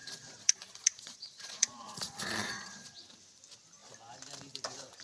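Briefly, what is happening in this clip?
Nili-Ravi water buffalo being led on foot over dry dirt: scattered hoof steps and a few low calls from the animal.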